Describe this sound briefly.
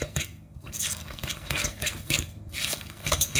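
A metal utensil stirring a thick ricotta, shredded cheese and egg mixture in a glass mixing bowl, making a steady run of irregular clinks and scrapes against the glass.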